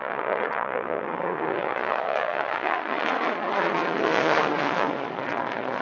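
Jet noise from a Belgian Air Force F-16's Pratt & Whitney F100 turbofan as the fighter flies a display manoeuvre overhead: a steady rushing rumble that swells a little past halfway through and then eases.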